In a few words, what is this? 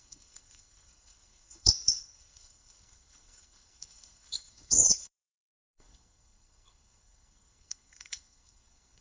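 coati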